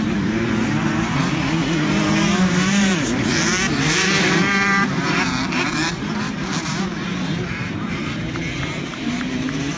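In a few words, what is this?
dirt bike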